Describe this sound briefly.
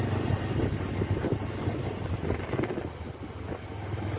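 Steady wind rumble on the microphone mixed with outdoor traffic noise.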